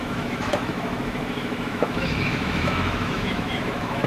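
Open-air ambience on a cricket ground: distant, indistinct voices of players over a steady low background rumble, with a couple of faint knocks.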